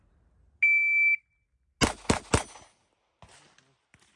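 A shot timer's start beep, held for about half a second, then three quick 9mm pistol shots from an FN 509, about a quarter of a second apart, in a timed follow-up-shot drill. A few faint clicks follow the shots.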